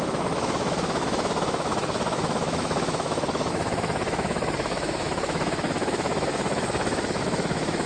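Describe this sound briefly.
Twin-turboshaft H-60-series helicopters running on the ground with rotors turning, heard in several clips joined by abrupt cuts.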